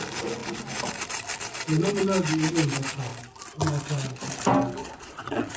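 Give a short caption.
Aluminium foil crinkling and rustling as a small foil packet is unwrapped by hand.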